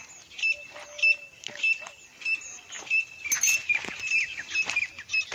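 Several birds calling: a short high chirp repeated roughly every half second, with a few lower notes and some faint clicks in between.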